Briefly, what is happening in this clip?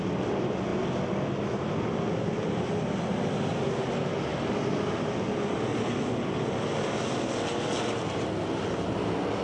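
Several bomber-class stock cars racing on a dirt oval, their engines running together in a loud, steady, dense drone of overlapping, wavering pitches.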